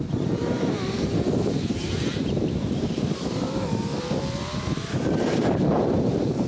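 Cars and SUVs driving through a road intersection, with one engine climbing in pitch as it accelerates, over heavy wind rumble on the microphone.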